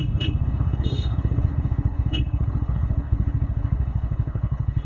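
TVS Ronin 225's single-cylinder engine running at low revs with a steady, rapid pulse, heard close up from the bike. A few short high-pitched beeps cut in near the start, about two seconds in, and near the end.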